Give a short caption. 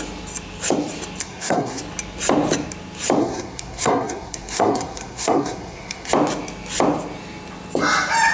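Cleaver slicing a cucumber on a wooden chopping board.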